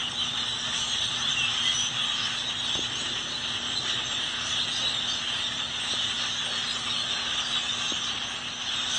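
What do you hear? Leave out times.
A large flock of birds perched in bare trees, many calls overlapping into one dense, continuous din.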